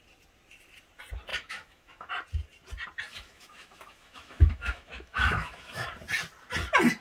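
Two dogs play-fighting: panting, snuffling and mouthing noises with a few dull thumps, starting about a second in. A short falling whine comes near the end.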